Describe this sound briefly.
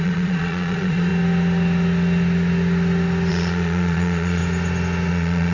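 A vehicle engine idling steadily, a low even hum heard from inside a car cabin.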